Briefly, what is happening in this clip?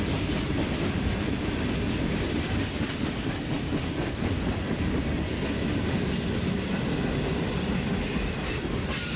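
Freight train cars (covered hoppers, tank cars and boxcars) rolling past close by in a steady loud rumble of steel wheels on rail.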